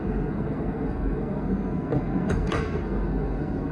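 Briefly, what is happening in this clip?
Sharp taps of a handheld rubber stamp being pressed down on the desk.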